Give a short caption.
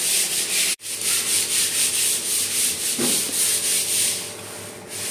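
A painter's hand tool rubbing over a plastered wall during priming, in quick continuous strokes.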